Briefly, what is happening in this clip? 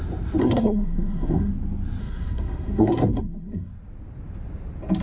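Torque wrench being pulled on a Jeep TJ sway bar fastener: ratchet strokes and sharp metallic clicks, first in bunches.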